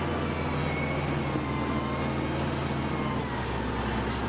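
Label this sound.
diesel engine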